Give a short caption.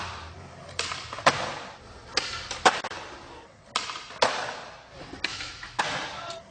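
Skateboard wheels rolling on a smooth concrete floor, broken by about seven sharp cracks of the tail popping and the board landing during flat-ground flip tricks.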